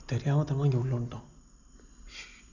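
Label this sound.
cricket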